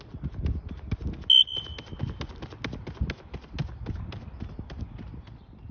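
A sprinter's footfalls striking the track in a quick, even rhythm, with one loud, short high-pitched cue tone about one and a half seconds in, its tail fading over the next second: the sound signal given as the runner passes the last 20 m to cue his switch to relaxed top speed.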